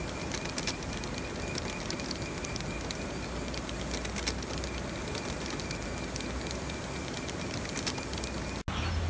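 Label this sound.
conveyor discharge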